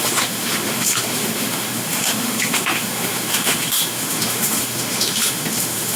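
Wet, sticky handling of sauce-drenched lobster meat being pulled apart by hand, with sauce dripping and a scattered handful of small clicks and squishes.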